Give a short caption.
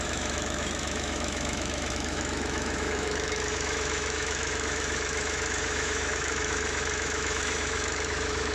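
A compact Massey Ferguson tractor's diesel engine runs steadily as the tractor drives across a tilled field, pulling a soil implement.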